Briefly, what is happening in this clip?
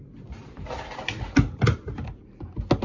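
Handling and opening a box of trading cards: irregular taps, clicks and scraping of the cardboard packaging. A few sharper knocks stand out.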